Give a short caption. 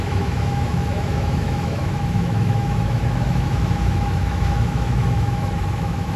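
Steady low background rumble with a thin, steady hum tone above it; no distinct handling sounds stand out.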